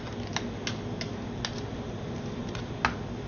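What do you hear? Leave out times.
Spatulas clicking, tapping and scraping on a chilled cold-stone plate as ice cream is chopped and mixed, in irregular sharp knocks over a steady hum.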